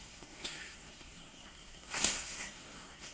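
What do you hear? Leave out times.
Hands scooping and a knife blade scraping loose soil while digging a small hole.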